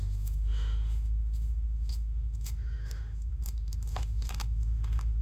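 Crackling and snapping of dry conifer-needle litter and small twigs as hands work mushrooms loose from the forest floor, with scattered sharp clicks over a steady low rumble.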